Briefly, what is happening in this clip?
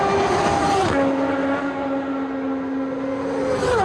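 Racing motorcycles passing at speed one after another, each engine's pitch dropping sharply as it goes by.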